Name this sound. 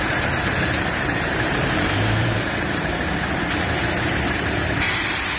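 traffic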